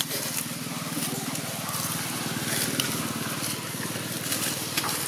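A small engine running steadily in the background, a low even hum, with a few soft clicks.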